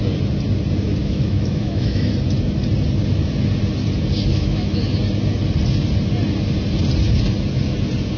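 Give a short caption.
Motor vehicle driving along a road, heard from inside the cabin: a steady drone of engine and road noise.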